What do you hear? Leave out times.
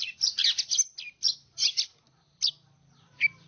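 Long-tailed shrike (cendet) singing: a continuous, fast run of sharp high chirps and twittering notes with only brief gaps.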